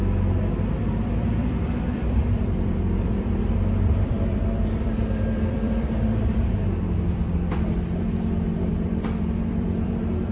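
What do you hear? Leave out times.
Scania K230UB Euro 4 bus's five-cylinder diesel engine heard from inside the passenger cabin, running under way, its pitch rising and falling several times as the bus changes speed.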